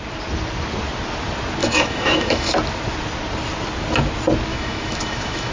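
Light scraping and small clicks of metal machete parts being handled and laid together on a bench vise, with two sharper knocks a little past the middle.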